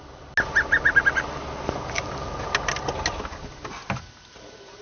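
A bird's rapid run of about seven high, evenly spaced piping notes, which the watchers wonder may come from a perched pale chanting goshawk. Under it is a loud low rumble with scattered clicks and one sharp knock near the end.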